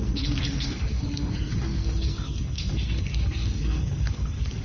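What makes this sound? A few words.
animal calls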